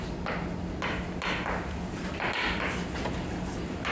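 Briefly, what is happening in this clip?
Chalk writing on a blackboard.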